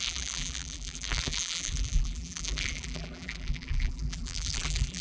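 Close handling noise of a hooked fish being unhooked by hand: scattered clicks and rustles of the popper lure and hooks, with one sharp knock a little over a second in.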